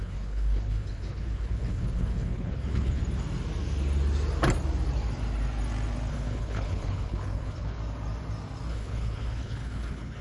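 Engine idling, a steady low rumble, with a single sharp knock about four and a half seconds in.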